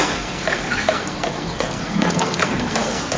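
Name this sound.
water pump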